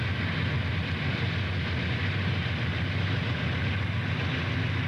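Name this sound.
diesel locomotive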